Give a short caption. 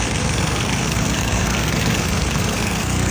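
Portable gasoline-engine water pump pull-started by its recoil cord.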